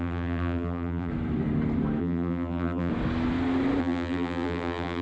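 Can-Am Maverick X3 Turbo RR side-by-side's turbocharged three-cylinder engine running steadily while driving through muddy water on a trail. Its pitch eases slightly, then climbs a little around three to four seconds in, over steady tyre and water noise.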